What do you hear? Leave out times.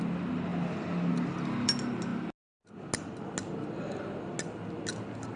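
A spatula stirring thick pancake batter in a steel bowl, with light irregular clicks as it knocks against the bowl's side.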